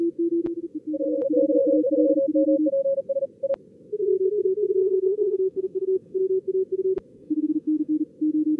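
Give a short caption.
Simulated contest Morse code (CW) from a logging program's practice mode.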